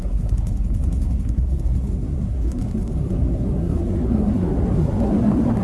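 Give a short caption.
Cabin sound of a Boeing 737-300 on its landing rollout, its CFM56 engines heard through the fuselage.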